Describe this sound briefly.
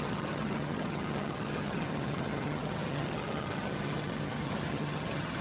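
Steady drone of diesel road-works machinery: an Ammann tandem asphalt roller compacting fresh asphalt, with a paver and passing traffic mixed in.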